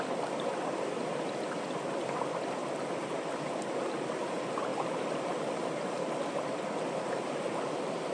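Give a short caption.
Fast, shallow stream rushing over rocks in white-water rapids: a steady, unbroken rush of water.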